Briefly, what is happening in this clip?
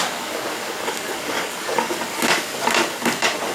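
Scattered light clicks and faint scraping as a small screw is driven by hand with a screwdriver into the plastic casing of an LED mini projector, and hands move on the casing. The clicks come at irregular moments.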